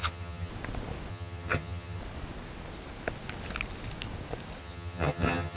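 Clicks and knocks heard through an underwater camera among stones: a few single sharp clicks spread apart, then a rougher scraping rumble starting about five seconds in.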